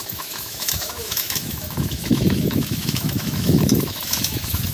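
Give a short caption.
Bicycle rattling and clicking as it is ridden over a rough, uneven lane.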